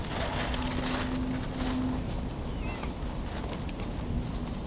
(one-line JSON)
{"title": "Berlin Wall of Sound, at former American Military Training Area 080909", "latitude": "52.40", "longitude": "13.31", "altitude": "44", "timezone": "Europe/Berlin"}